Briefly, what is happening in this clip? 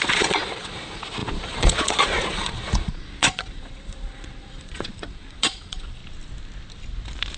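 Hand hoe and mattock chopping into stony dirt to dig a trench by hand.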